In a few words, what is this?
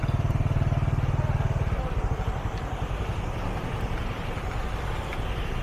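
vehicle engine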